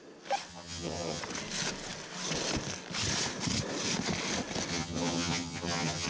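Deep snow crunching and scraping close to the microphone, an irregular run of rustles and soft knocks with no engine running.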